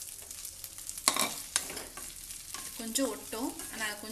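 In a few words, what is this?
frying pan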